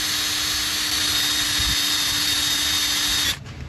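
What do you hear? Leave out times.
Electric drill running steadily in reverse with a left-handed drill bit, drilling out a seized broken bolt in a Kawasaki Z1-R's aluminium engine case.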